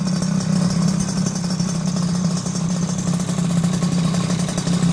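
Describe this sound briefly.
Honda Dio SR two-stroke scooter engine with an aftermarket expansion-chamber exhaust, running at a steady idle.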